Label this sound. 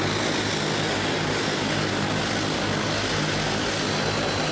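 turboprop aircraft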